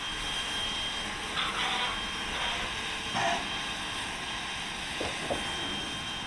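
Steam locomotive W934 standing with a steady hiss of steam, a few short sounds rising over it about one, three and five seconds in.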